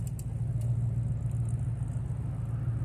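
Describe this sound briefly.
Chevrolet Camaro engine idling with a steady low rumble, with short high ticks now and then.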